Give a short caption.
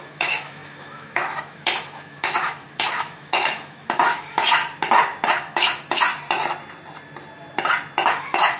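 Metal spoon scraping and knocking against a metal pan and steel plate while scooping out and spreading thick burfi mixture.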